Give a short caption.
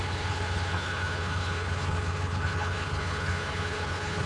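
Kubota ER448 combine harvester running steadily: a low drone from its 48-horsepower engine under many steady whining tones from the machinery.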